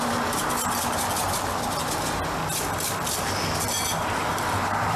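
Light scattered rattling and ticking of seasoning shaken from a shaker can onto fish fillets in a plastic bowl, over a steady hiss from a propane burner.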